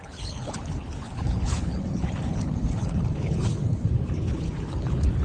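Wind rumbling on the microphone, cutting off suddenly near the end.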